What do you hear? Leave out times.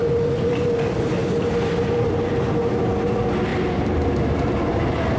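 MF67 metro train running through a tunnel and into a station, heard from inside the car.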